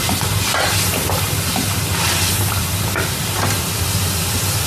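Mutton pieces and ginger-garlic paste sizzling in hot oil in an aluminium pressure cooker as they are browned. A spoon stirs them, with a few sharp scrapes and knocks against the pan; the loudest comes about three-quarters of a second in.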